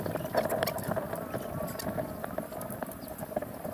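Small playing pieces clicking as they are dropped one by one into the pits of a wooden sungka board, an irregular run of light clicks, with faint voices in the background.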